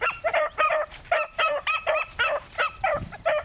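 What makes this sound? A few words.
dog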